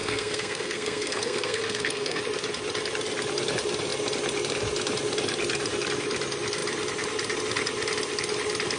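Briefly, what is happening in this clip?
A KitchenAid stand mixer runs steadily, its flat beater creaming pumpkin cookie dough in a stainless steel bowl. It gives an even motor hum with one constant tone and does not change speed.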